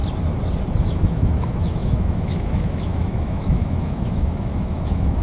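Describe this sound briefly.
Birds chirping in quick short calls over a steady high-pitched insect drone, with a low rumble underneath.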